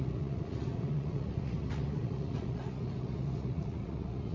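Steady low rumble of grocery-store background noise along a refrigerated aisle, with a few faint clicks.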